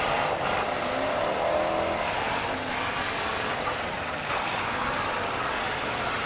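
Several demolition-derby cars' engines running and revving together, a steady mechanical din.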